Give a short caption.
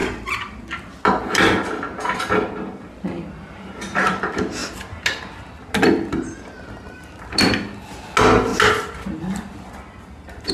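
A large stapler clacking against a wooden picture frame and cardboard backing.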